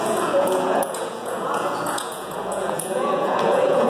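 Indistinct chatter of several people in a table tennis hall, with scattered short clicks of table tennis balls striking bats and tables.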